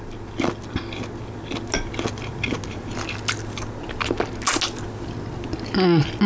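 Close-up chewing and biting of food, with scattered crisp crunches and clicks. Near the end a voice makes a few short wordless sounds.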